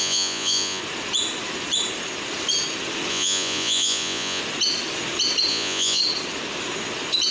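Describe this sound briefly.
Buff-banded rail calling: short, sharp, high-pitched notes, often in quick clusters of two or three, repeated over and over above a steady hiss.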